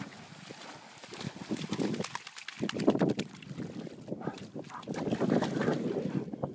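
A German Shorthaired Pointer splashing through shallow lake water as it runs in, then panting hard close by in two loud spells.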